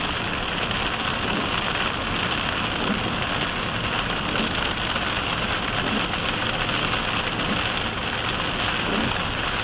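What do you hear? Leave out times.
Heavy rain pelting the windshield and roof of a car at highway speed, heard from inside the cabin as a steady dense hiss.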